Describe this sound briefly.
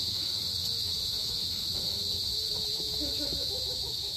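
A steady, high-pitched chorus of crickets trilling without a break.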